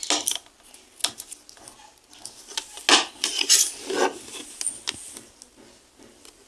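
Handling sounds from an induction cooktop and its power cord: scattered clicks and knocks of the plastic plug and hard body being moved, with some rustling and scraping. The loudest knock comes about two and a half seconds in, followed by a cluster of smaller ones.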